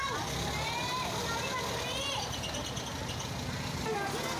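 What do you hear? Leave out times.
Engine of a small decorated open-sided passenger vehicle idling steadily, under many voices of adults and children talking and calling out around it.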